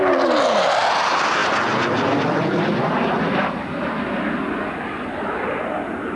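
A display aircraft's engine passing low overhead. Its note falls in pitch as it goes by in the first second, followed by loud rushing engine noise that eases off after about three and a half seconds.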